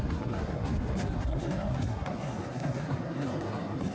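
Safari-themed amusement ride train running along its rail track: a steady low rumble with scattered clicks and rattles from the wheels and carriages.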